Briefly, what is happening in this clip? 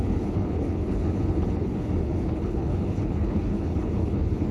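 Jet airliner cabin noise from a window seat beside the turbofan engine during descent: a steady low rumble of engine and airflow.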